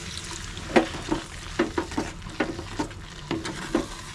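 A spoon stirring and scraping in a steel kadhai, knocking against the pan two or three times a second from about a second in, over the steady sizzle of a methi gravy cooking with a little water just added.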